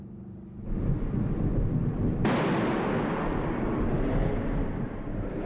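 A bomb squad's water-cannon disruptor firing at a suspicious device: a single sudden loud blast about two seconds in, with a long echoing tail that slowly dies away. A steady rushing noise starts about a second before it.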